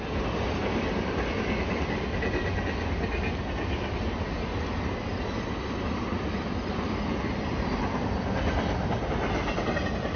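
Freight train rolling past: a loud, steady rumble of wheels on rails that starts abruptly and holds without a break.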